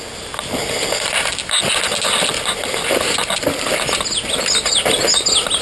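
Irregular clicks, scuffs and rustles of a handheld action camera being carried around, with footsteps on sandy ground; the sharpest knocks come about half a second and just under two seconds in. A few faint high bird chirps come in during the second half.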